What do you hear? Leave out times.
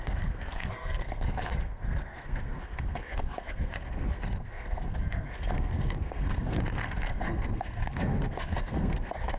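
A runner's footsteps on grass and path, with the plastic map bag crinkling and clicking in his hands and wind rumbling on the body-worn camera's microphone.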